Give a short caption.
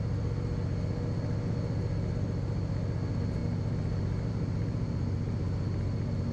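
Diesel locomotive engine of a banking locomotive running steadily under power: a loud, unbroken low drone with a thin high whine above it.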